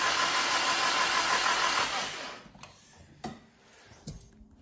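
Nissan SR20 four-cylinder engine cranking over on its starter motor with the rocker cover off, turning steadily to build oil pressure, then stopping about two and a half seconds in. A few faint knocks follow.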